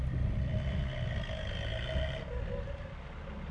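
Engine of a 4x4 off-road vehicle running steadily under way, with a higher whine over it that stops about two seconds in.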